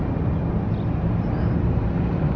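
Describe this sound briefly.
Steady road-traffic noise.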